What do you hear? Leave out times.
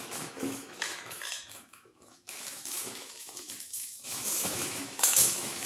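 Cardboard and plastic toy packaging being handled and pulled open: irregular scraping, tearing and crinkling with scattered clicks.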